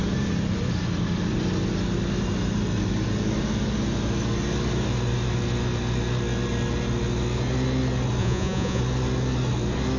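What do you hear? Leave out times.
ATV engine running on a trail ride, its note rising and falling with the throttle.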